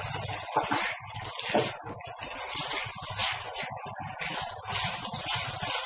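Pancit rice noodles and vegetables sizzling in a hot wok, with repeated scraping strokes as they are tossed and stirred with a wooden spatula.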